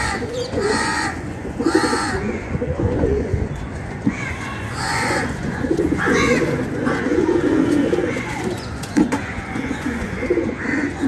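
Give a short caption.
Domestic pigeons cooing over and over in low, repeated phrases.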